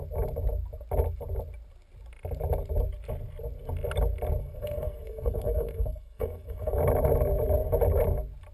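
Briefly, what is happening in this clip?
Muffled water noise heard through an underwater camera housing on a speargun, a low rumble that rises and falls irregularly as the gun moves through the water.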